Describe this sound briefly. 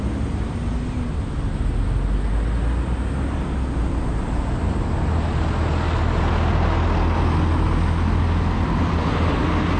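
Road traffic.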